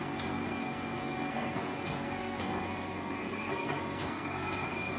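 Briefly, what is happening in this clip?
Pneumatic conveyor machine for cardboard blanks running steadily.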